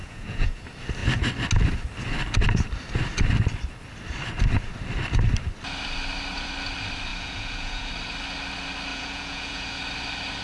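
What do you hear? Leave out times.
Tracked dumper's engine running under a clatter of irregular jolts and knocks as it crawls over rough dirt.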